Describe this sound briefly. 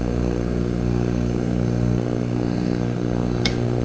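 Short, sharp metallic clinks at irregular intervals, about a dozen in all, from steel tooling being handled on a milling machine table. They come over a steady low hum.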